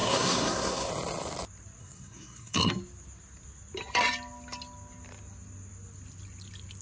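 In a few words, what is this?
pouring soup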